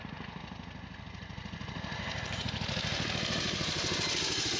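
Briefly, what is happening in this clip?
Boeing CH-47 Chinook tandem-rotor helicopter flying in and passing low overhead, its rotor blades beating in a rapid, even pulse.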